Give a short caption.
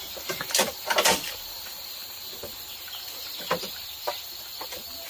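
Irregular sharp knocks and taps, scattered singly and in short clusters.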